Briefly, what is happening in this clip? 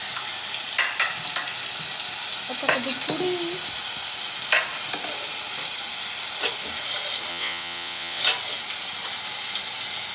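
Chopped onion frying in hot oil in a kadhai: a steady sizzle with sharp clicks and pops now and then.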